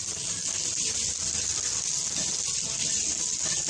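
Dosa cooking on a hot oiled griddle (tawa): a steady sizzle with fine crackling.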